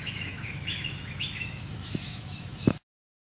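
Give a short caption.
Several small birds chirping and trilling in quick, overlapping calls over a steady high-pitched drone.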